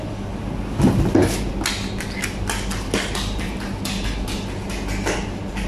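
Light, irregular taps and soft thumps, several a second: a toddler's bare feet running across foam floor mats, over a faint steady hum of the room.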